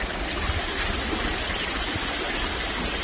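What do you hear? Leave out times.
Small shallow forest stream flowing over stones, a steady, even rush of running water.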